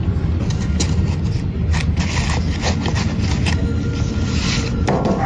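A puppy nosing and scrabbling in a plastic tub of soil: scraping and rustling now and then, loudest about four and a half seconds in, over a steady low rumble.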